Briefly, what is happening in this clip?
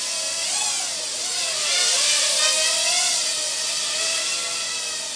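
Bayangtoys X9 mini quadcopter's spinning propellers and motors whining in flight, the pitch wavering up and down with the throttle.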